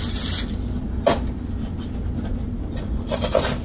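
Dry uncooked rice scooped from a plastic tub and poured through a funnel into a balloon: a brief rush of pouring grains at the start, a sharp click about a second in, and another short rustle of scooped rice near the end.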